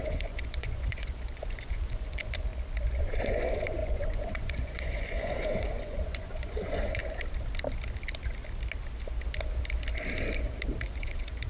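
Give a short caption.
Muffled underwater sound picked up by a camera held below the surface while snorkelling.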